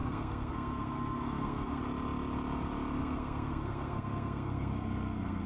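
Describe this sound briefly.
Suzuki DR-Z400's single-cylinder four-stroke engine running steadily at cruising speed, with road and wind noise.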